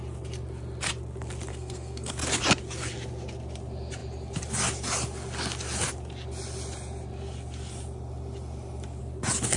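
Polystyrene foam packing being handled and pulled off a new e-bike, scraping and rustling in irregular bouts, over a steady low hum.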